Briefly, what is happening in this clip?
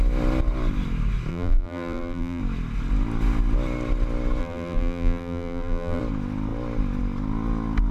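SSR150 pit bike's single-cylinder four-stroke engine revving up and falling back again and again as it is ridden hard round a dirt track, with a couple of sharp knocks, over steady wind rumble on a helmet-mounted microphone.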